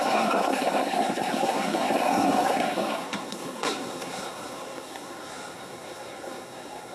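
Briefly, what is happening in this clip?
Bosch WFF2000 washing machine's drum motor coasting down from a spin.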